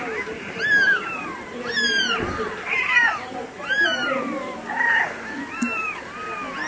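Several cats meowing over and over, short rising-and-falling meows about once a second, some overlapping at different pitches: cats begging while being handed food.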